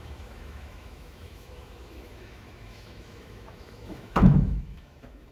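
A single heavy thump about four seconds in, over low rumbling handling noise.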